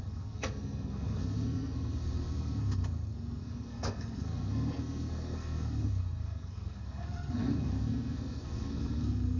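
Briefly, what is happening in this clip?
Race car engine running steadily at fairly low revs.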